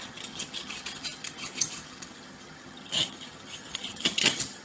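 Fillet knife cutting through a mangrove snapper along its backbone toward the tail: a run of small crisp clicks and scrapes, louder about three seconds in and again near the end.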